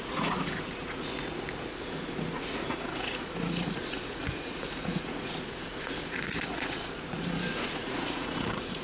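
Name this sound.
cat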